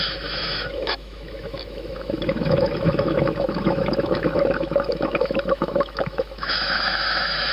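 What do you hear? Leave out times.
Scuba diver breathing through an open-circuit regulator underwater.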